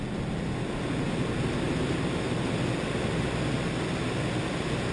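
Steady rush of wind and engine noise from a Junkers Ju 52 in flight, picked up by a camera mounted outside on the wing, with the airflow blowing over the microphone.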